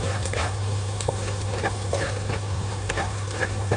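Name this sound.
frying garlic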